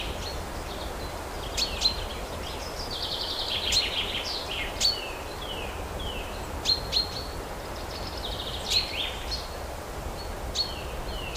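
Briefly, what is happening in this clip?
Birdsong: repeated high chirps and short falling notes throughout.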